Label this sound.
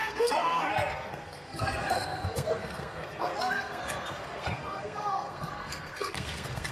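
volleyball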